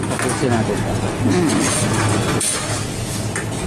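Aluminium drink cans being fed one by one into a T-710 reverse vending machine for bottle and can returns, with a few sharp metallic clanks as cans are pushed in and taken by the machine. The loudest clank comes a little past halfway.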